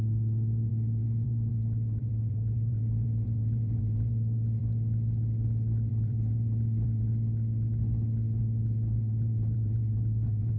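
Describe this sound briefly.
Nissan 350Z Nismo's 3.5-litre V6 heard from inside the cabin, running at low revs on the move.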